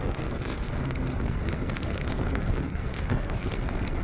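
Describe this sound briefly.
Wind and driving rain from a Category 4 hurricane: a dense, steady roar with heavy low buffeting of the microphone, and many small ticks of rain striking.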